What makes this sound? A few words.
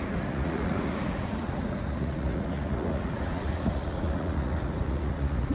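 bus engine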